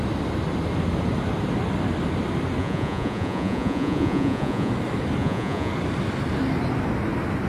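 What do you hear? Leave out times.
Steady city street traffic noise, a constant rumble of cars with no single event standing out.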